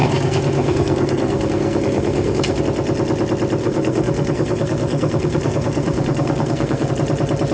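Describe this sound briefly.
Homemade tin-can Stirling engine running fast and steadily at about 630 rpm, a quick, even mechanical beat.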